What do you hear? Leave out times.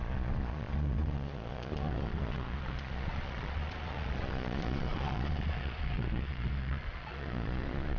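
Downtown street traffic: vehicles running and passing at an intersection, with a steady low rumble throughout.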